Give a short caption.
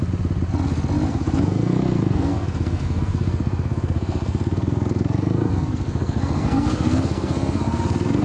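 Sport quad (ATV) engine running as it is ridden, revving up and falling back several times.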